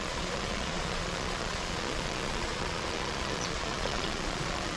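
Steady rush of a small waterfall pouring into a pool.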